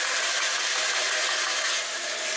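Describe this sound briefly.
A 14-inch wood bandsaw cutting through an old scrap pallet board as a test cut, the blade running steadily through the wood with a few short drops in level.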